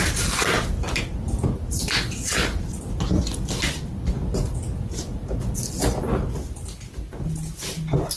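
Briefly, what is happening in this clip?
Cut cardstock pieces being separated and picked off a cutting mat by hand: irregular short paper rustles and light clicks.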